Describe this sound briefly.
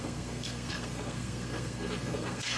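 Close-miked eating sounds: scattered wet clicks and smacks of a mouth eating and of fingers working food in a bowl of stew.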